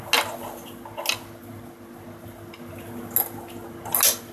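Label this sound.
handling noise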